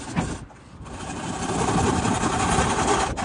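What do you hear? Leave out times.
Hand saw cutting through an umbrella-holder part: rapid, rasping back-and-forth strokes.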